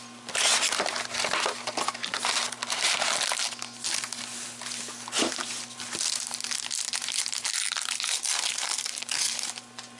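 Trading-card packaging crinkling and tearing as a box of football cards is opened and its foil packs are handled and ripped open, in several long rustling stretches.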